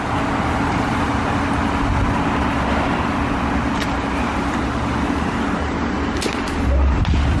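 Steady outdoor background noise with a faint low hum. About two-thirds of the way in come a few sharp clicks and a brief low rumble.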